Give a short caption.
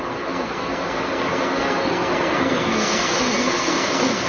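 DD51 diesel-hydraulic locomotive hauling 12-series passenger coaches, rolling slowly past at close range: engine running, with wheel-on-rail rumble.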